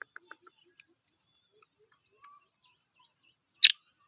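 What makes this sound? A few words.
black francolin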